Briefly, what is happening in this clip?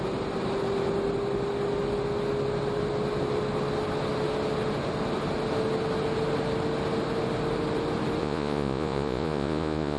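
Car accelerating steadily at high speed, heard from inside the cabin: the engine note rises slowly and evenly over a constant rush of wind and tyre noise.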